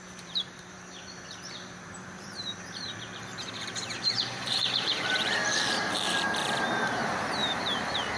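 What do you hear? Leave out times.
Towa-towa (chestnut-bellied seed finch) singing in its cage.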